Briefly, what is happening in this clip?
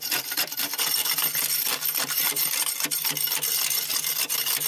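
A long-handled hand digging tool scraping and chipping at packed earth, in rapid repeated strokes. It comes in two long bouts.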